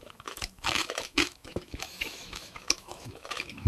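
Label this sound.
chewing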